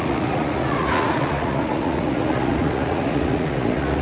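A train running, a steady rumble and rush of noise, with a brief falling tone about half a second in.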